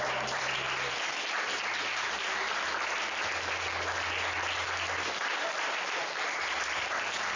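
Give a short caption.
A small audience applauding steadily, many hands clapping at once.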